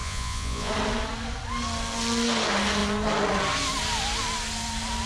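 Goosky E2 200-size electric RC scale helicopter in flight: a steady whine of its motor and rotors. About halfway through it swells into a loud rushing whoosh as it passes close, and its pitch dips slightly afterward.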